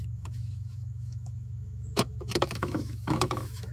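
Plastic clips snapping and rattling as the tabs of a 2014 Honda CR-V's cabin air filter housing cover are squeezed and the cover is unclipped and pulled away. One sharp snap about two seconds in, then a quick cluster of clicks and scraping over the next second and a half, over a steady low hum.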